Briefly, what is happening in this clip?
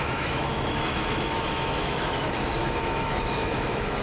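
Steady outdoor city ambience.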